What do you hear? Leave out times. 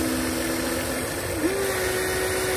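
Electric motors of a Huina RC excavator whining as the boom, stick and bucket move.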